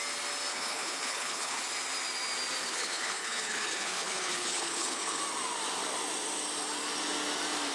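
Miele S7 upright vacuum cleaner running with suction through a Miele Turbo Mini air-driven turbo brush: a steady rush of air, with the turbine's whine gliding slowly up and then back down in pitch. Near the end the high part of the sound falls away and a few clicks follow.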